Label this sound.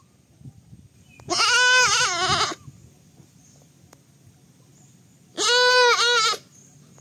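goat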